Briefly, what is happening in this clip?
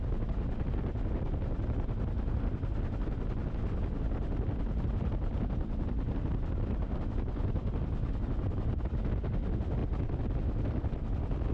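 Bell UH-1 Huey helicopter in flight, heard from on board: the loud, steady noise of its turbine engine and two-bladed main rotor, with wind buffeting the microphone.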